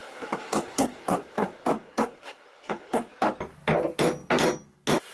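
A claw hammer striking a wooden wedge into the eye of a new hammer handle to lock on a polished ball-peen hammer head. It is a run of about sixteen sharp knocks, around three a second, stopping about five seconds in.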